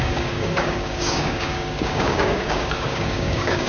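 Lecture-room background through a clip-on microphone: a steady hum with a few light rustles and knocks from footsteps and paper handling.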